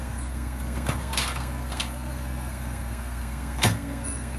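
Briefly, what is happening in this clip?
Diesel engine of a Caterpillar tracked excavator running steadily while digging and spreading mud.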